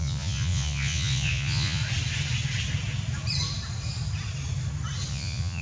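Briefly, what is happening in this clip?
Outdoor ambience of high, short chirping animal calls, many of them falling in pitch, scattered throughout over a steady low rumble.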